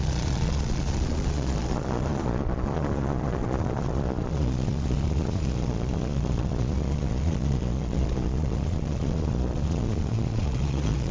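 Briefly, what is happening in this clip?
Motorcycle engine running on the move, its pitch rising and falling a little, under a steady rush of wind and road noise.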